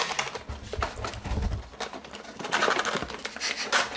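A small cardboard box being worked open by hand: irregular scraping and rubbing of cardboard flaps, with a low handling rumble about half a second in.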